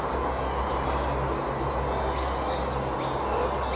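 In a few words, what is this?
wind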